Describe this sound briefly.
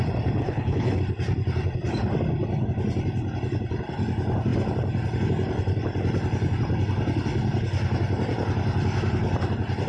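Indian express passenger train running at speed, heard from a window seat inside the coach: a steady rumble of the wheels on the rails.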